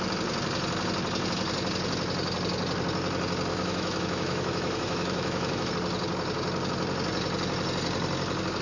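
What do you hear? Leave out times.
Ford 861 tractor's freshly rebuilt four-cylinder diesel engine pulling a ripper through the ground in low gear, working steadily under load.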